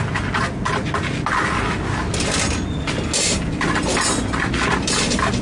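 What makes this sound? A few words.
knocking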